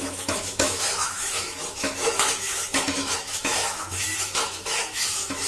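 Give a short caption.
A metal kadai (wok) being scrubbed out by hand, with rapid, repeated scraping strokes against the pan and a few clinks.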